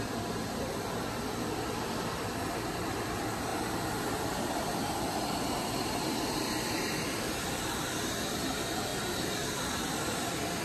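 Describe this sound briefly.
Zipper profile extrusion line running: a steady, even machine noise of motors and drives.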